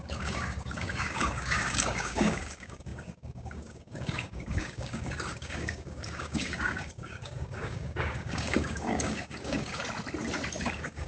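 Two huskies playing in a shallow plastic wading pool: water splashing and sloshing irregularly as they scuffle, mixed with their play growls.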